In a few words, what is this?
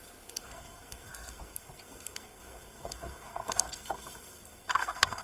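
paper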